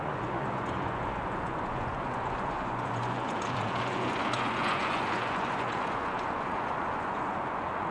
The gigantic cathedral with the park across the street is silenced. No one in sight, only the wind and birds passing by.
Northern Ireland, United Kingdom